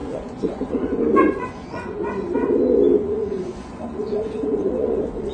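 Buchón pouter pigeons cooing, a run of low, drawn-out coos one after another.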